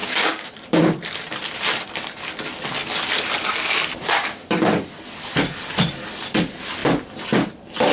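Plastic mailing bag crinkling and rustling in irregular bursts as it is handled and pulled open.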